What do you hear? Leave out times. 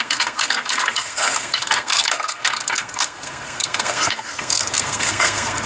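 Quarter-inch ratchet with a T20 Torx bit clicking rapidly as it backs out the single screw holding a MAP sensor to the intake manifold.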